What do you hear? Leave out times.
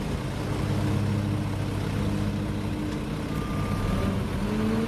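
Mack E7 12.0-litre straight-six diesel of a 2001 Mack RD688SX dump truck idling steadily.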